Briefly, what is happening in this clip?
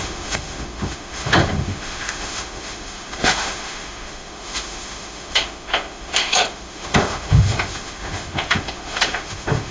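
Scattered metallic clinks and knocks of hand tools and engine parts being worked in an engine bay as an engine-mount bolt is being lined up.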